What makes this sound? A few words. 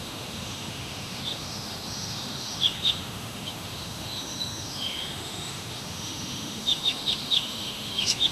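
pig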